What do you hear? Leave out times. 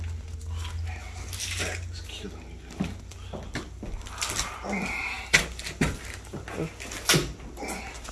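Footsteps, scuffs and phone handling knocks on a concrete floor in an empty building.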